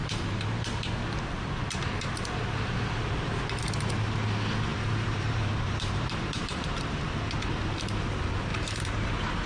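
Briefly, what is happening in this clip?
Ratchet and torque wrench clicking irregularly, with light metal clinks, as the engine's lower-block bolts are run down and tightened to torque. A steady low hum runs underneath.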